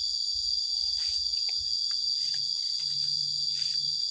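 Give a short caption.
A steady, high-pitched chorus of insects calling without a break, with the soft, irregular steps of people walking through leafy undergrowth underneath.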